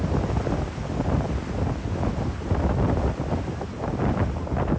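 Loud wind buffeting the microphone over the rushing water of a motor catamaran's wake.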